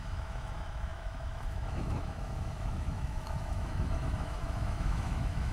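Yamaha WR trail motorcycle ridden slowly over a rocky gravel track: its single-cylinder engine running steadily under a low rumble of tyres and wind.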